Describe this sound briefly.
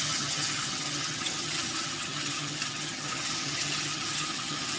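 Chicken pieces and ginger sizzling in a hot wok as they are stir-fried with a wooden spatula, with a steady hum underneath.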